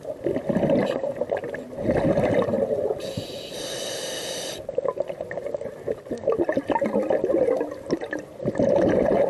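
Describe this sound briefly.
A scuba diver breathing through a regulator underwater: four drawn-out hissing breaths, with the gurgling, bubbling rumble of exhaled bubbles between and around them.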